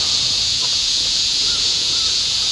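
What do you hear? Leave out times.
Steady high-pitched drone of insects, likely summer cicadas, from the wooded shore, with a few faint, short bird calls.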